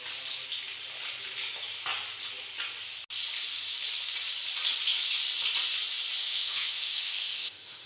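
Bata fish shallow-frying in hot mustard oil in an aluminium kadai, a steady sizzle. It breaks off for a moment about three seconds in, then drops away sharply near the end.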